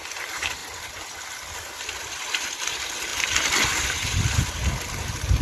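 Bicycle tyres rolling through wet slush and melting snow, a wet hiss with a few small clicks. Wind rumbles on the microphone from about two-thirds of the way in.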